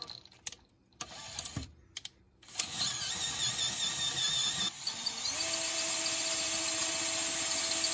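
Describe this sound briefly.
Power drill boring out a metal hydraulic joystick adapter held in a vise, opening the hole up for tapping. After a few short starts.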